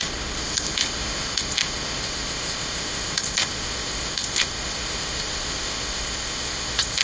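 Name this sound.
computer mouse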